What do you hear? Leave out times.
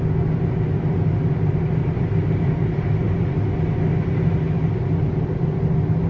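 Steady drone of a John Deere combine's engine and threshing machinery heard from inside its cab.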